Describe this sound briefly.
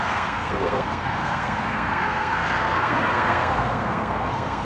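Road traffic.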